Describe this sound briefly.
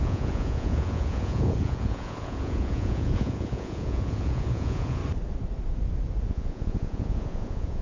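Strong squall wind blowing over a sailboat, buffeting the microphone with a heavy low rumble, over the rush of rough, white-capped water.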